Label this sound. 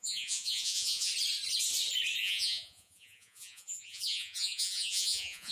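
budgerigar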